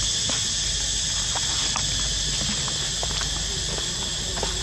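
A steady, high-pitched drone of insects in the forest, with scattered light clicks and one sharper click about two seconds in.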